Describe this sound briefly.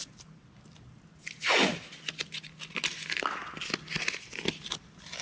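Blue painter's tape being pulled off the roll, torn and pressed down in strips, with crackling and crinkling.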